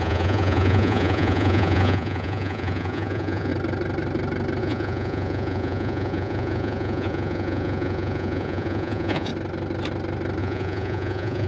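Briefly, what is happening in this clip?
Mahindra Yuvo tractor's diesel engine running with a steady knocking beat.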